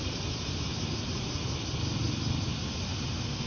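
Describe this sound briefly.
Chorus of cicadas singing steadily as a dense high hiss, over a steady low rumble.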